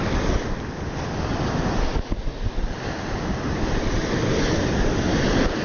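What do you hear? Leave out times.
Ocean surf washing in and out over the shallows, with wind blowing on the microphone as a steady rushing noise that swells and eases a little.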